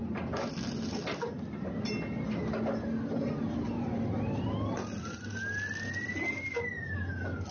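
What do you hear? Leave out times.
A siren-like wailing tone that glides slowly down.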